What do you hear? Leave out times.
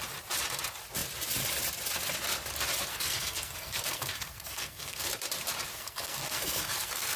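Aluminium foil crinkling and crackling continuously as hands fold and crimp it around a joint of meat.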